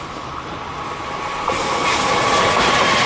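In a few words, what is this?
freight train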